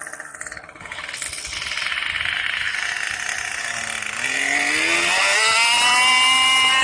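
Small two-stroke model airplane engine running, then throttled up about halfway through so its pitch climbs to a high, steady whine at full power. Just before the end the pitch briefly drops and recovers.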